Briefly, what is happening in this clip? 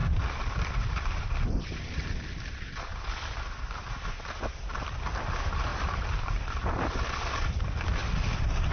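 Wind buffeting the microphone: a steady, gusting low rumble with a thin hiss over it.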